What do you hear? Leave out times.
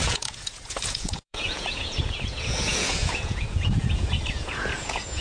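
A dog splashing out of a shallow stream on its lead, with knocks from the camera being handled. After a cut, an outdoor background of low rumbling on the microphone with faint bird chirps.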